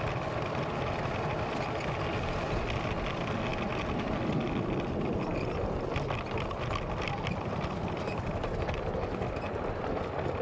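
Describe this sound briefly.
7¼-inch gauge miniature steam locomotive running along the track under steam: a steady, loud rush of exhaust, escaping steam and wheels on the rails, recorded from on board.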